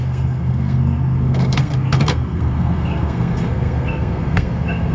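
Several clicks and knocks with a few short high beeps over a steady low hum, as a gas station fuel pump and its nozzle are readied for refuelling.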